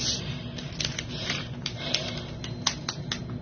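Clear plastic envelope being handled and pried open with the fingertips, giving scattered light ticks and crinkles.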